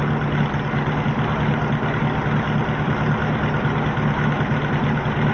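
A customized van's engine running steadily at low revs, loud and close, with an even, unchanging pitch.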